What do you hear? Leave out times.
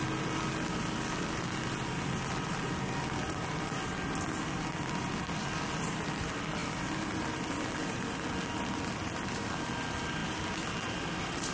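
Steady rain falling on a city street at night.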